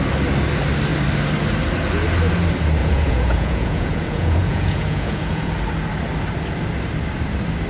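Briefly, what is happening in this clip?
Street traffic.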